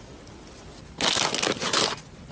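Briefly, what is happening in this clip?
Slime being squeezed, stretched and pulled apart by hand: sticky crackling, crunching and tearing with bursts of small pops.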